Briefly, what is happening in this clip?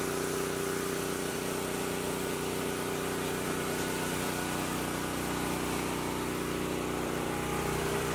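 Portable generator's engine running steadily, its pitch wavering slightly now and then.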